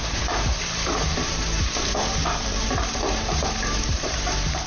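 Wooden spatula stirring and scraping chopped onion, capsicum and green chilli around a kadai, with short irregular scrapes several times a second over a steady sizzle of hot oil as the vegetables sauté.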